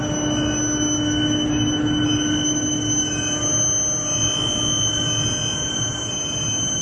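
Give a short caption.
Medium-frequency induction heating furnace running under test: a steady high-pitched whine made of several tones, with a lower hum and a constant rush of noise beneath.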